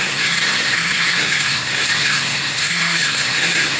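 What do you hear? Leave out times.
Flexible-shaft Dremel rotary tool running steadily, its metal-cutting bit grinding and smoothing the exhaust port of a Stihl 034 AV chainsaw cylinder.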